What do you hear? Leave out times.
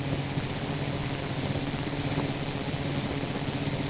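Xoar beechwood propeller spinning on a radio-controlled model aircraft, a steady pitched propeller hum.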